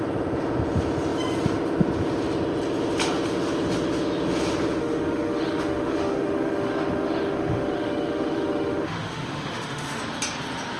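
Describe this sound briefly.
A steady machine hum with scattered light metallic clinks and knocks from tools being worked on the truck's wheel and brake assembly.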